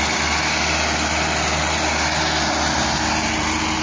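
Two Mahindra 575 tractors' four-cylinder diesel engines running steadily under heavy load, one pulling the other and its sand-laden trailer by a chain.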